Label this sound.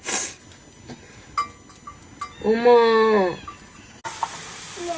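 frying food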